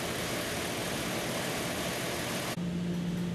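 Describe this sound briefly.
Jeep 4.6-litre stroker straight-six running hard on an engine dyno.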